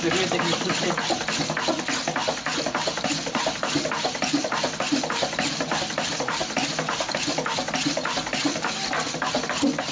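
Oncilla quadruped robot trotting, its feet tapping and legs clattering in a steady rhythm of about four taps a second, over a steady hum from its joint motors.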